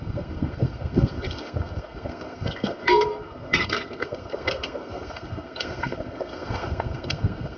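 Stainless steel pressure cooker lid and body knocking together as the lid is fitted: a sharp metallic clink with a brief ring about three seconds in, then a second click and a few lighter clicks and knocks, over a steady low background rumble.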